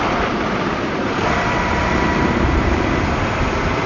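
Road traffic: vehicle engines running as a steady rumble, with a faint thin steady tone coming in about one and a half seconds in.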